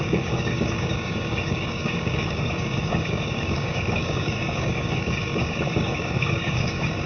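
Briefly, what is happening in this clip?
Steady hum of a small water pump with water running, the kind that keeps water flowing over an anesthetized fish's gills during surgery.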